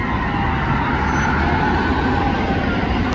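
Steady rumble of dense city traffic, with an emergency siren still faintly wailing in the distance.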